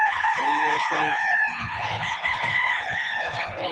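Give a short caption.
Several gamecocks crowing, one call overlapping the next so there is hardly a break.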